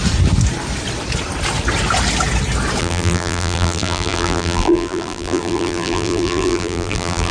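Water running and splashing on a wet tiled floor around a water-filter tank, with a steady hum that comes in about four and a half seconds in and holds.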